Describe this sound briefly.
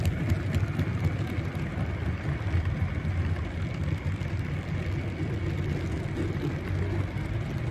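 Model railway freight train rolling along the track: a steady running hum with a light, regular clicking of wheels over rail joints.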